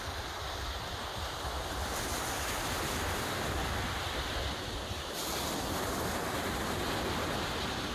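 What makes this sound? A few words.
ocean surf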